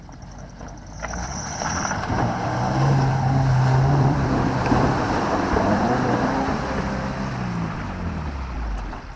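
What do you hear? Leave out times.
Maruti Gypsy 4x4's petrol engine driving through a shallow puddle on rough stony ground.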